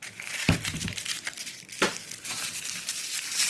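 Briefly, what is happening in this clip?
Thin paper wrapper crinkling and tearing as it is unfolded by hand, a dense run of crackles.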